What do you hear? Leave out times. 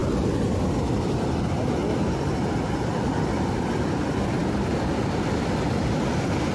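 Ocean surf breaking and washing up a sandy beach.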